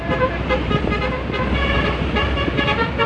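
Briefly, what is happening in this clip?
Bus 'basuri' telolet horn, a set of electric air-horn trumpets, playing a tune note by note over the rumble of passing traffic.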